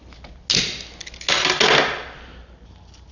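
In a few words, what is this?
locking pliers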